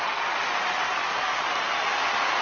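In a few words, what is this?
audience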